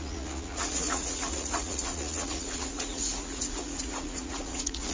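Thick onion-and-spice masala sizzling faintly in a kadhai as it is fried down until its water cooks off. Small crackles and scrapes come through, over a steady low hum.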